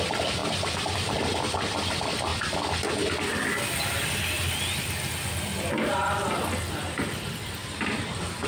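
A kachori deep-frying in hot refined oil in a steel kadhai: a steady bubbling sizzle. A slotted steel ladle turning it knocks against the pan a few times.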